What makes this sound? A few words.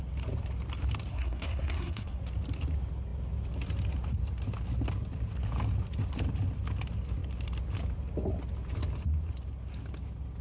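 water splashing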